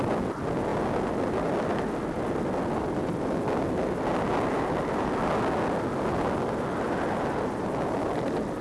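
Loud, steady wind noise buffeting the microphone of a camera moving along the road, a dense hiss that sits mostly in the low and middle range, with no breaks.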